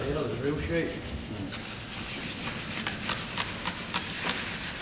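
Alloy car wheel rims being hand-sanded with emery paper: repeated short, scratchy rubbing strokes from about two seconds in, with low talk under it at first.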